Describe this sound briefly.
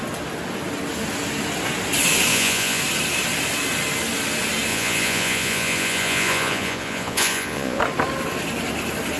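Circular sawmill running: the large circular head saw spinning and the log carriage travelling along its track, a steady machinery noise.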